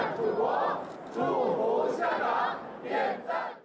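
A large group of young people shouting together in unison, several short cheering phrases one after another.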